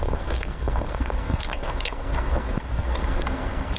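Close-miked chewing of a mouthful of soft cream box cake: irregular wet mouth clicks and smacks. A metal spoon scoops into the cake tin near the end.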